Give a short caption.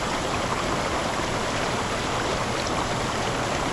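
A steady rushing noise of flowing water.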